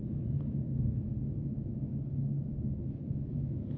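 Steady low rumble of a lit gas stove burner heating a pan, with a faint hum under it.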